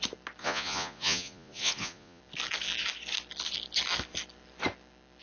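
Irregular squeaks and rubbing scrapes from an inflated 160 latex modelling balloon being handled and stretched between the hands.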